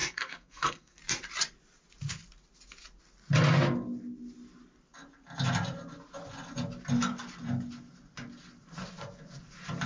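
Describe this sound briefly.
A galvanized bucket stove being worked by hand with pliers.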